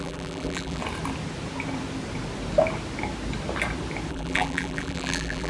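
A person quietly sipping and swallowing a drink from a glass, with a few faint small clicks and gulps scattered through.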